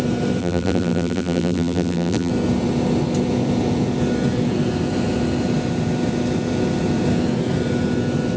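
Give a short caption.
Steady cabin roar of a McDonnell Douglas MD-82 airliner in flight, from its rear-mounted turbofan engines and the air rushing past the fuselage, with a steady low hum and a faint high whine running through it.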